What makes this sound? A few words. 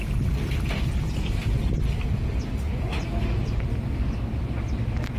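wind and rain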